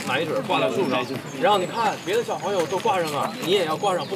Frederiksberg, Denmark - The Suttetræ dummy tree
This is a tree called Suttetræ. It's very common in the Danish culture. This is a special place where 3 year olds give up their dummies on graduating to kindergarten from babyhood at the day nursery. A lot of dummies are hanging on the branches. When we were near the tree, a group of Asian tourists came, having a very quick look, and went to the next spot.